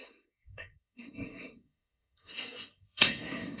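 A few faint, short sucking noises from a syringe drawing through thin tubing as the RC excavator's hydraulic oil tank runs nearly dry, with a louder rush near the end.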